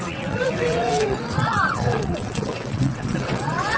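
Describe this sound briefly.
A dog whining and vocalizing in drawn-out calls that slide up and down in pitch, a few at a time, over a constant low background murmur.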